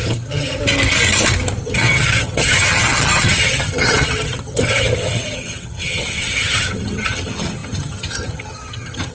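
Concrete blocks and gravel scraping and knocking as blocks are set by hand. There are many sharp clicks and two louder scraping stretches, one about half a second in and the loudest about two and a half seconds in.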